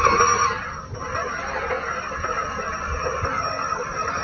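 Small brushed electric motor and gearbox of a 1/12-scale RC crawler whining as it crawls up a steep dirt slope under load. It is louder in the first second, then settles to a steady whine.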